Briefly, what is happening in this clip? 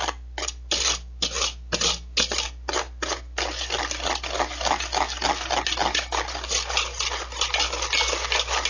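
Wire balloon whisk beating dalgona coffee mixture in a stainless steel bowl, the wires scraping and clattering against the metal.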